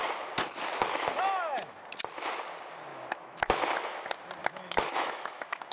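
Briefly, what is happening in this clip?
Several sharp gunshots fired at uneven intervals from a shooting competition's firing line.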